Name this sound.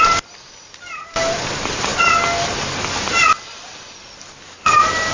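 kitten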